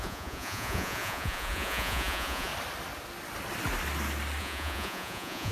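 Small waves breaking and washing up on a sandy bay shore, the hiss of surf swelling and fading every second or two. Wind buffets the microphone with a low rumble.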